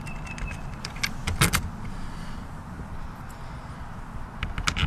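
Scattered light clicks and metallic clinks of small stainless-steel bolts, washers and nuts being handled and fitted into a shore power inlet's mounting holes, a cluster of them about one and a half seconds in and more near the end, over a low background rumble.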